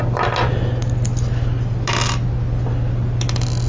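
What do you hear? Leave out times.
Irregular sharp clicks and clinks of a precision screwdriver and small metal parts being worked apart on a wooden table.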